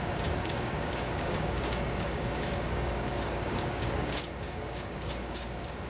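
Low steady hum of a label laminating and die-cutting machine running, with faint scattered clicks and ticks as a knob on its side panel is turned by hand. The hum drops in level about four and a half seconds in, just after a slightly louder click.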